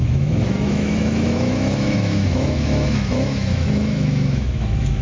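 Four-wheel-drive engine revving, rising and falling in pitch in repeated surges, as the vehicle works through a muddy, water-filled track.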